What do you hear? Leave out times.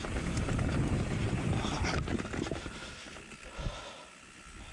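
Mountain bike tyres rolling fast over a dirt forest trail, a steady rumble with constant small rattles and clatters from the bike over roots and stones.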